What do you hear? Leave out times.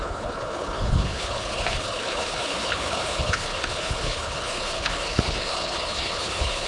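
Thin slices of raw beef sizzling in a hot frying pan as they are laid in with metal tongs.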